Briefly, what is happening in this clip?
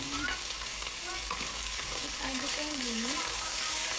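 Fried rice sizzling in a coated wok while a wooden spatula stirs and tosses it.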